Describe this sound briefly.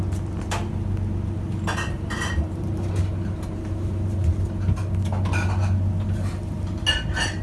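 Dishes and cutlery clinking and cupboard doors knocking in a galley.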